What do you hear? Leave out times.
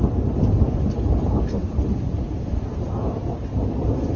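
Thunder rumbling.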